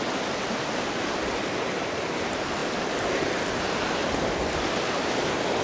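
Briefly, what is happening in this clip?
Steady rushing of a shallow mountain river running fast over rocks and riffles.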